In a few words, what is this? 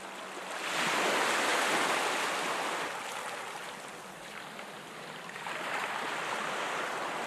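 sea waves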